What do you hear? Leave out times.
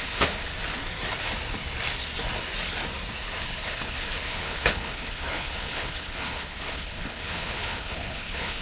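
Macaroni being stirred with a spatula in a sizzling sauce in a metal pot.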